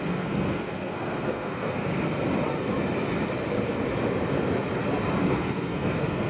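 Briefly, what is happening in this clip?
Passenger coaches of a departing train rolling past close by, their wheels running over the rails in a steady, loud rumble.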